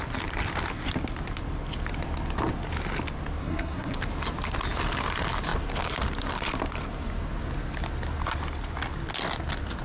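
Plastic zip-top bag crinkling and crackling in irregular bursts as pieces of fish fillet are handled into it, over a steady low rumble.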